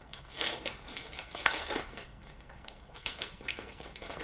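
Foil wrapper of a Magic: The Gathering booster pack crinkling in several bursts as it is opened and handled.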